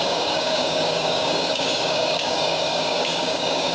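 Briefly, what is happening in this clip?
Steady, even rushing noise of a commercial gas wok burner running under a steaming wok of paco fern as it is stirred.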